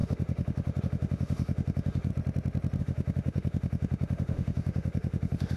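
Kawasaki Ninja 650R parallel-twin engine running steadily at low revs, an even pulse of about ten beats a second, heard from the bike.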